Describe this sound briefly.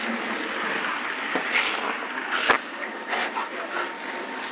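Fire hose nozzle spraying a fine water fog, a steady hiss, with a few sharp knocks.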